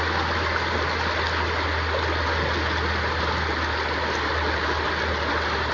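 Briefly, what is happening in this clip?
Shallow river flowing steadily, an even rushing of water.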